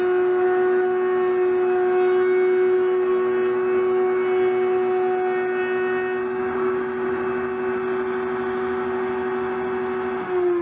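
Table-mounted router running at a steady high whine while the edge of a hardwood cutting board is fed past the bit. Near the end it is switched off and its pitch falls as it winds down.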